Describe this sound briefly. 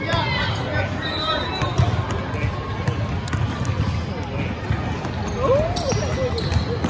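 Echoing indoor basketball gym: scattered voices of players and spectators over a steady hall background, with a basketball bouncing on the hardwood court.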